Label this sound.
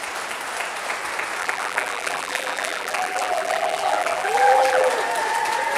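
audience applause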